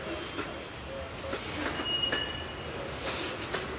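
Freight train's boxcars rolling past: a steady wheel-on-rail rumble with clicks from the wheels, and brief high wheel squeals about halfway through.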